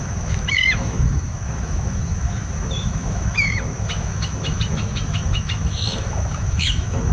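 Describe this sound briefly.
Insects buzzing steadily at a high pitch.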